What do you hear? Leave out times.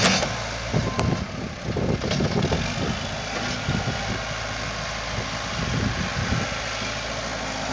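Case 590 Super M backhoe loader's four-cylinder diesel engine running and working as the loader bucket lifts dirt.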